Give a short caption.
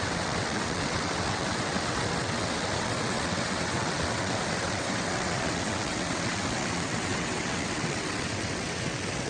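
Mountain waterfall pouring and splashing down a steep rock face: a steady, unbroken rush of falling water.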